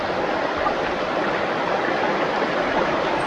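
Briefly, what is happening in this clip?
Steady rushing of a stream's running water.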